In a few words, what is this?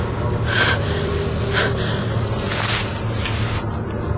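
breathing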